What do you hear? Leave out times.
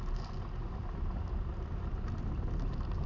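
Steady low rumble of wind buffeting a handlebar-mounted camera's microphone and bicycle tyres rolling on asphalt, with a few light clicks.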